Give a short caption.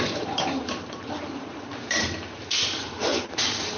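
Steel ladle clinking against the rim and sides of a steel cooking pot while food is stirred: a few sharp metallic knocks with a short ring, about four over the stretch.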